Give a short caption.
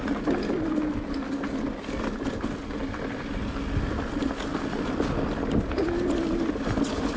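Mountain bike riding a rough dirt singletrack: tyres rolling over stones and roots, the bike knocking and rattling on the bumps.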